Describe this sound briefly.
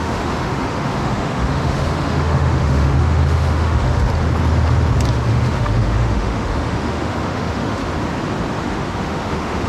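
Steady rush of river water running over rocks.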